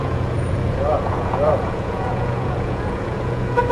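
Street traffic: a vehicle engine running steadily, with a short car horn toot near the end.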